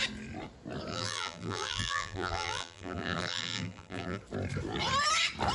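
Pigs squealing: about four loud, high-pitched squeals in a row, the loudest near the end rising in pitch.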